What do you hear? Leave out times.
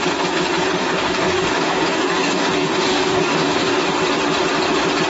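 BERNINA sewing machine running continuously, stitching a straight stitch through a quilt under a roller presser foot.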